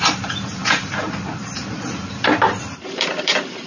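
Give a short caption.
Metal woodworking clamps being unscrewed and taken off clamped wooden boards: scattered sharp metallic clinks and knocks, some ringing briefly.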